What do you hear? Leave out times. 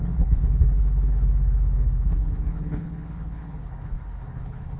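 Bentley Continental GT3-R's twin-turbo V8 with titanium exhaust, driven hard.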